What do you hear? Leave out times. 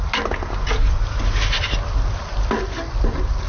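A few light knocks and clicks as the copper shingled roof is handled and fitted back onto a wooden tube bird feeder, over a low steady rumble.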